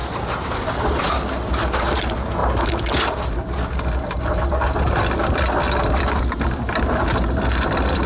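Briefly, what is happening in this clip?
A Poulan push mower with a Briggs and Stratton 550 series engine being rolled along outdoors, engine off: its wheels crunch over the ground and the deck rattles.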